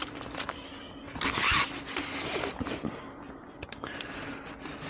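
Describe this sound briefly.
Handling noise from a board of taped lure rigs: rustling, scraping and scattered clicks.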